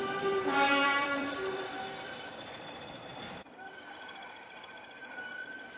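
Diesel locomotive horn sounding for about two seconds, its two tones going high, low, then high again, over the sound of rail traffic. After a sudden cut it gives way to a quieter, steady background with a thin high whine.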